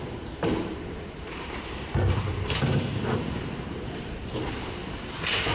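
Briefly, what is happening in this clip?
Ice hockey play close to the goal: skates scraping on the ice over a steady rink noise, with about five sharp knocks and thuds of sticks and puck.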